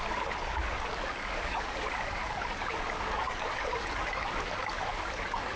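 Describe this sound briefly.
Steady running water, like a babbling stream, with an even flickering rush. It is the background layer of a subliminal affirmations track.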